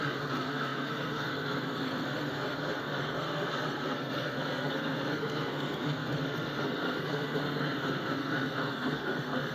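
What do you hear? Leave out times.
Freight train autorack cars rolling past at steady speed: steel wheels on the rails making a steady rumble and rattle.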